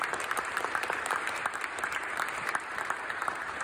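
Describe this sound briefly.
Audience applauding steadily, a dense patter of many hand claps, with sharper individual claps from a listener close by.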